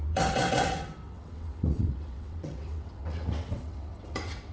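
A metal spoon clattering against a stainless steel pot and a bowl as butter is knocked into the pot. The loudest clatter, with a short metallic ring, comes about half a second in, followed by a few lighter clinks of the spoon in the pot, over a steady low hum.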